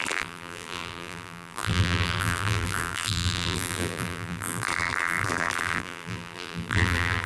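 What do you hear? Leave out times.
Table tennis ball being played back and forth in rallies: quick sharp clicks of the ball off the rackets and the table.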